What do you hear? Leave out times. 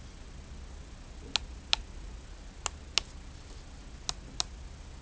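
Push buttons on an EmbiTec LightOne Pro keypad clicking under a fingertip.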